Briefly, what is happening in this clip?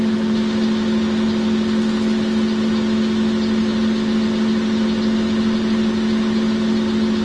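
Boxford centre lathe running steadily with its spindle turning, a constant even machine hum with no change in speed, as a cloth polishes the spinning workpiece.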